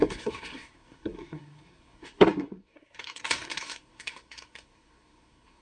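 Plastic bag crinkling and rustling as a computer part is unwrapped, with scattered clicks and one sharp knock about two and a half seconds in.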